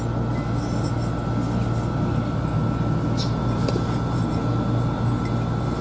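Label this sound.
background hum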